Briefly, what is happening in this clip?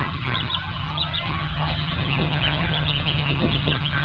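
A brood of newly hatched ducklings peeping.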